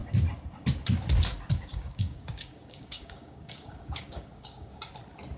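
A run of thumps and clicks, loudest about one to two seconds in, then scattered light ticks: a German shepherd's paws and claws on a wooden floor as it walks past.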